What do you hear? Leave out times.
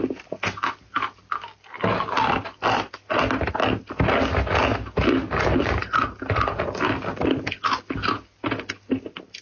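Ice cubes being bitten and chewed.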